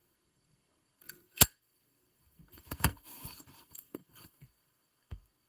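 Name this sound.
lighter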